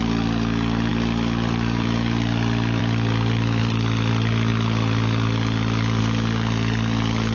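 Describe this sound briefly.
Massey Ferguson 9500 tractor's diesel engine running at a steady speed under heavy load as it drags two 8x8 disc harrows through ploughed soil.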